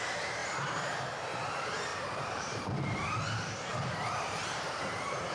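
Several electric RC off-road cars racing, their motors whining in overlapping rising and falling notes as they speed up and slow down. A single sharp thump about two and a half seconds in.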